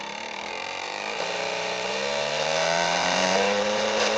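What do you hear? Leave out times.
Small electric drive motor of an RC boat turning the propeller shaft inside the plastic hull.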